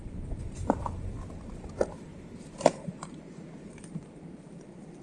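A few irregular footsteps crunching on loose gravel and rock, about five sharp crunches with the loudest near the middle, over a low rumble that fades out after about two seconds.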